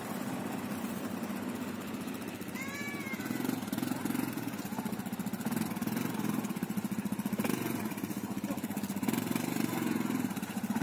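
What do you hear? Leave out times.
Quad bike (ATV) engine running at low revs with a steady, even firing pulse as it rides off along a forest track.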